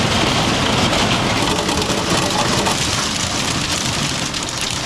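Heavy rain drumming on a campervan's roof and rain-streaked windows, heard from inside: a steady, dense hiss with a low rumble underneath.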